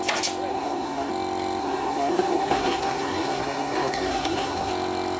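A steady machine hum, with one sharp clatter about a third of a second in and a few faint taps later.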